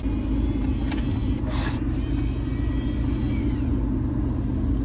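Steady low rumble of road and engine noise inside a moving car's cabin, with a brief breathy hiss about two seconds in.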